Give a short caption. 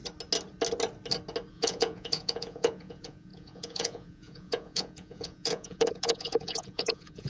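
A small metal spanner turning the row of little nuts on a planer cutterhead's blade-locking bar: a quick, irregular run of metal clicks and ticks.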